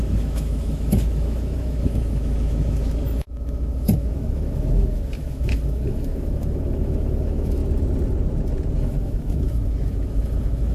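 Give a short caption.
Car cabin noise while driving slowly in traffic.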